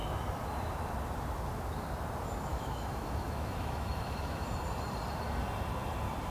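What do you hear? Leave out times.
Outdoor ambience: a steady low rumble like distant traffic.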